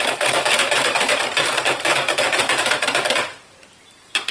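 Metal wire whisk rattling rapidly against the sides of a plastic pitcher as lye solution is whisked to dissolve tussah silk. The rattling stops for about a second near the end, then starts again.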